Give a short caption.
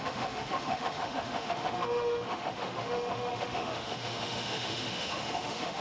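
Electric shave-ice machine running steadily, spinning a block of ice against its blade.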